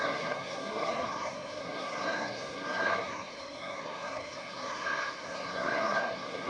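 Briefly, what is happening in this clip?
Freight train of empty container flat wagons passing over a level crossing, wheels running on the rails with a recurring high ringing note.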